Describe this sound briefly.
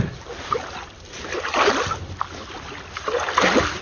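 Wooden canoe paddle strokes in calm lake water.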